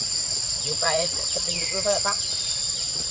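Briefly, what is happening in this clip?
Steady high drone of insects.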